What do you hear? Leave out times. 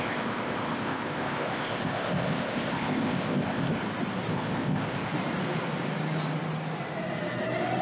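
Supercar engines running at low speed amid steady city street traffic.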